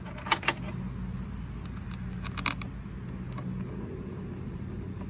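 Sprocket cover and saw chain of a DeWalt pole saw being handled and fitted into place. Two sharp clicks come about half a second in, a few lighter clicks and clinks follow around two and a half seconds, and a steady low hum sits underneath.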